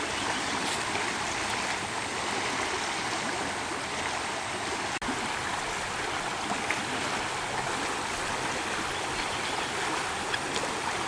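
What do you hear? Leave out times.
Steady rushing and gurgling of a flowing stream.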